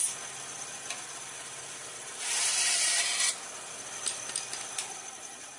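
Bandsaw running steadily as its blade cuts through a 3/8-inch wooden dowel rod: a loud cut that ends under half a second in, and a second cut of about a second near the middle. A few light clicks follow.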